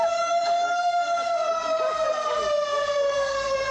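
A vintage fire engine's siren wailing steadily, its pitch rising a little in the first second and then slowly sinking.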